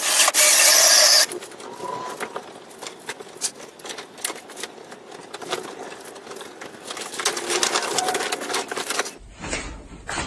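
Wooden boards being handled and fitted together on wooden dowels, with scattered light clicks and taps of wood on wood and a run of regular knocks near the end. It opens with a loud burst of steady noise that lasts about a second and a half and cuts off sharply.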